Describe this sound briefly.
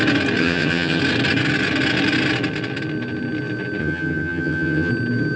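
A band rehearsing an improvised psychedelic piece: a thick noisy wash over low bass notes, with a steady high whistling tone running through.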